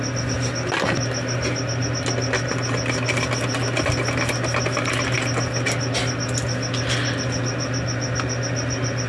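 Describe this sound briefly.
Scattered small clicks and taps of hands and a screwdriver working on a plastic emergency-light housing and its circuit board.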